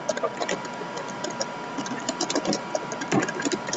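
Irregular light clicks and taps from hands working at a desk, handling trading cards and packs, with one sharper knock about three seconds in.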